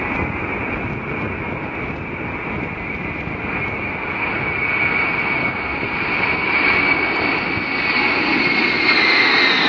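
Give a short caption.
Ilyushin Il-76 four-engine jet transport passing close by: steady turbofan whine over a broad rumble that grows louder, the whine sliding down in pitch as the aircraft goes past.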